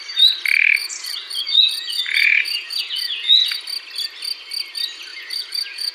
Vollien, Cuzieu, France - printemps dans le Bugey
Lac de Morgnieu, montage sonore
Tascam DAP-1 Micro Télingua, Samplitude 5.1
30 April